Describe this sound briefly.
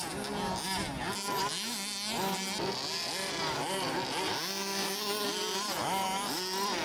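Several electric RC cars' motors whining together, their pitch sweeping up and down over and over as the throttles are blipped.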